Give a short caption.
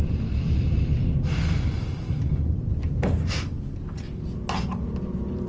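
A woman crying quietly to herself: a few sharp sniffs and gasping breaths.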